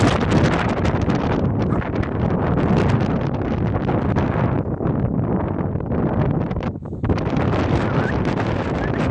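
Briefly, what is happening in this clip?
Strong wind buffeting a phone's microphone.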